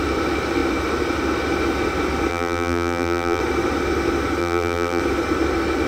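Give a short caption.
VEVOR 8 kW all-in-one diesel air heater running.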